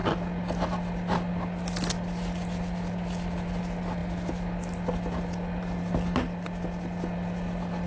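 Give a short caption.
Metal utensils clinking and scraping against a cooking pot now and then, over a steady low hum.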